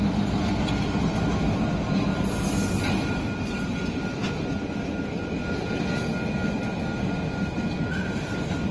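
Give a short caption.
Diesel freight locomotive's horn sounding the grade-crossing signal: long, long, short, long. The crossing bell dings steadily underneath. After the last blast the train rolls through the crossing with a continuous rumble and clatter of freight car wheels over the rails.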